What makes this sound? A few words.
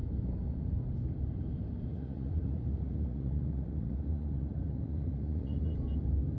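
car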